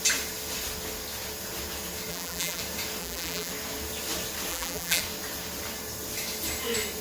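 Hands scrubbing a ceramic bathroom sink and chrome taps with a steel-wool scourer, with four sharp knocks and clicks as the scourer and hands strike the basin and taps.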